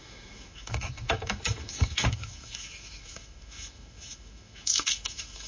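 Scattered light clicks, taps and rustles of small craft items being handled, one cluster about a second in and another near the end.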